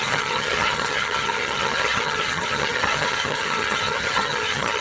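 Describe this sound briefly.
Electric stand mixer running steadily with a whining motor while its dough hook kneads flour into dumpling dough.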